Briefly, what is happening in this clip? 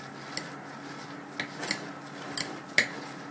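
Hands tossing a shredded Chinese cabbage salad in a glass bowl.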